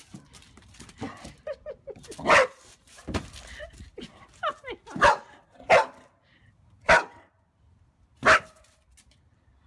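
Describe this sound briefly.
Boxer dog barking at a balloon it is scared of.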